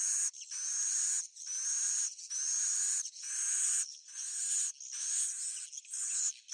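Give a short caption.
Swiftlet roosting-call lure recording ('suara inap') of edible-nest swiftlet calls, used to keep swiftlets settled in a swiftlet house.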